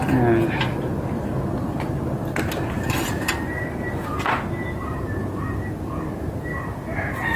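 A rooster crowing in the background, with a pitched call near the start and a longer crow near the end. Two sharp clicks come in between, the louder one about four seconds in.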